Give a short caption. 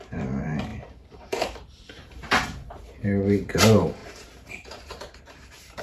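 Cardboard box and clear plastic tray of a diecast model truck being handled and unpacked.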